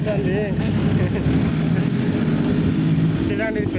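Engine of the open-bed goods vehicle running steadily as it drives slowly along a street, heard from the back of the bed. A voice can be heard at the start and again near the end.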